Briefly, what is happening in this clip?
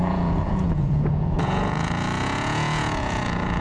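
Mercedes C63 AMG's 6.2-litre naturally aspirated V8, run catless on long-tube headers, heard from behind at the exhaust, with the revs rising and falling over and over.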